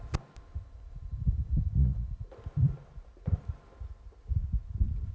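Irregular low thumps and bumps, the handling noise of a handheld microphone being carried, with a sharp click under half a second in.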